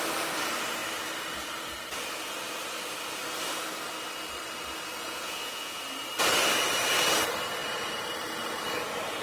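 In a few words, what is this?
hair dryer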